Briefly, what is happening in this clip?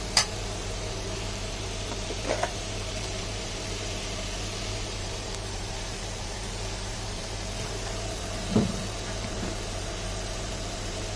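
Chicken pieces with onion and spices sizzling in a wok, with a few sharp clinks of a metal spatula against the pan as they are stirred.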